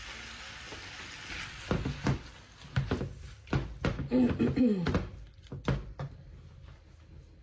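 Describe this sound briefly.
Cubes of chicken breast sizzling in oil in a nonstick frying pan.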